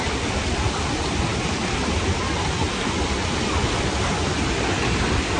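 Ocean surf breaking and washing up the beach in a steady rush, cut off suddenly near the end.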